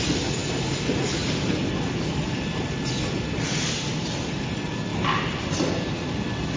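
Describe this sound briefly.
XY-503IZ individual toilet and kitchen roll wrapping machine running at speed, a steady mechanical rattle and clatter of its conveyors and wrapping mechanism.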